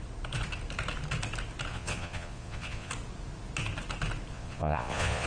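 Typing on a computer keyboard: a run of light, irregular key clicks as words are typed. About five seconds in comes one short, louder sound of the voice.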